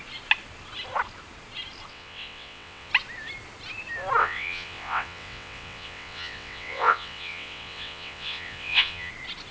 Wyspa Sobieszewska, Gdańsk, Poland - Frogs
Żaby. rec Rafał Kołacki
24 August 2016